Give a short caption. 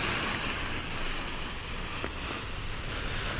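Steady hissing of 'Snake Pit' and 'Baby Kacke' snake-type novelty fireworks burning and pushing out ash snakes.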